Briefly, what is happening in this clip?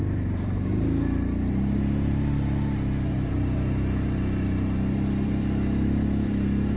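Kawasaki KVF 750 Brute Force ATV's V-twin engine running under way, its pitch rising and falling with the throttle.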